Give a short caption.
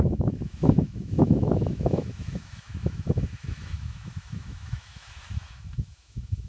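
Wind buffeting the microphone: a low, irregular noise that rises and falls in gusts.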